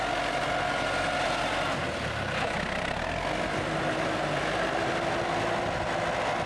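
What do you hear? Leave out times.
CLAAS Talos 240 tractor's diesel engine running under load as its front blade pushes soil.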